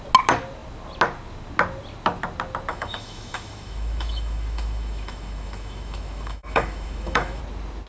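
Ping-pong ball clicking against paddles and the table: a few separate hits in the first two seconds, then a quick run of bounces coming closer together about three seconds in, and two more hits near the end.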